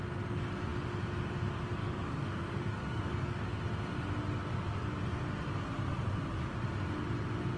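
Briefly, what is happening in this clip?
A chainsaw idling faintly.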